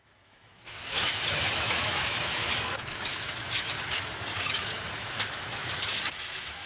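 Linotype hot-metal typesetting machinery running: a dense mechanical clatter with rapid clicks and ticks, fading up about half a second in.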